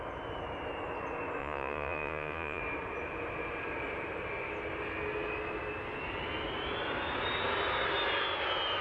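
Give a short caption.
Airbus A300 jet engines whining on landing approach, the high whine dipping.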